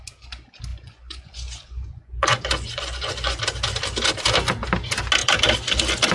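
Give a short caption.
Light clicks and rustling of gloved hands handling and fitting cable connectors inside a PC tower case.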